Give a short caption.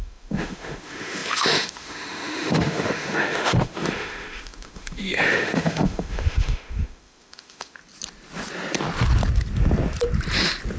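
Snow and ice crunching in uneven stretches.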